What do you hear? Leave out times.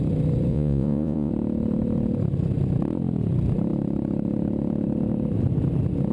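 125cc pit bike engine running under way.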